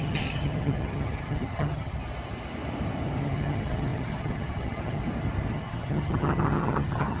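Steady low rumble of an idling diesel truck engine, with wind buffeting the microphone in gusts over the last two seconds.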